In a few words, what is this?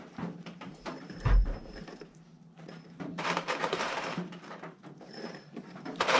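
screws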